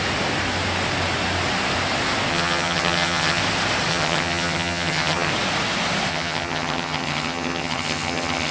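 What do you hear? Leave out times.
Floodwater rushing steadily across a flooded road.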